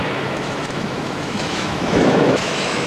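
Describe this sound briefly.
Inline skate wheels rolling over a concrete car-park floor, a steady rushing noise.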